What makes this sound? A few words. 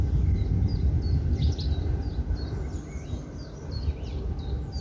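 bird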